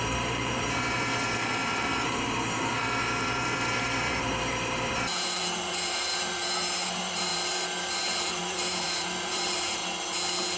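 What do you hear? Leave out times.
Taft-Peirce surface grinder running a light finishing pass on steel vise jaws under flood coolant: a steady machine hum with several held tones, rising and falling in a regular repeating cycle as the table travels back and forth under the wheel.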